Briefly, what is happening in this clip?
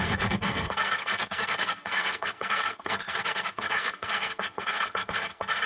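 White chalk scratching and tapping on a small chalkboard as it draws in quick strokes.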